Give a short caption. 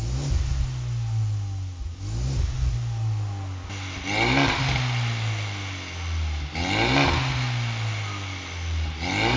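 Ford Mustang EcoBoost's turbocharged 2.3-litre four-cylinder engine being free-revved at a standstill through an Armytrix valved exhaust with the valves open.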